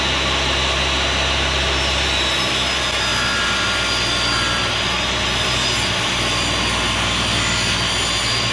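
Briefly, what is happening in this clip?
Table saw running with a steady whine while a thin strip of wood is ripped, fed through with a push stick.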